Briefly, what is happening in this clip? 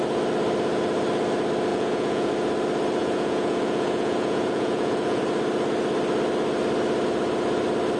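A machine's motor or engine running steadily, a constant hum of several tones.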